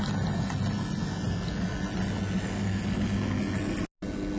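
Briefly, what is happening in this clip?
OO gauge model Class 14 diesel shunter running along the track.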